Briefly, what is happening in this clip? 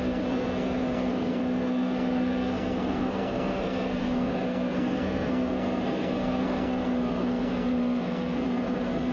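Small jet boat's engine running steadily at high revs under heavy load while towing two boats, with rushing water.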